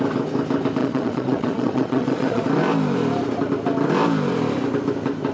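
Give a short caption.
Drag-racing motorcycle engine running steadily at a fast idle.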